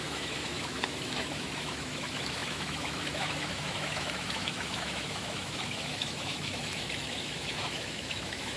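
Small creek running shallowly over flat rock: a steady trickle of water.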